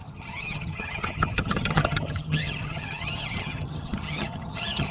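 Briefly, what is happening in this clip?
Axial SCX24 Bronco micro RC crawler driving over loose river rocks: the small electric motor and gears whine, rising and falling in pitch with the throttle, while the tyres clatter and knock on the stones.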